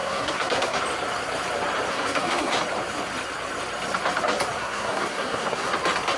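Miniature railway carriage running on 15-inch gauge track: a steady rumble of wheels on rail, with a short group of clicks about every two seconds as the wheels cross the rail joints.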